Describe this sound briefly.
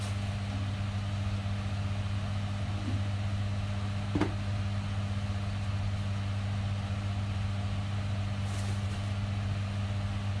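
Chicken sisig sizzling steadily in a frying pan over a constant low hum, with a few light knocks here and there.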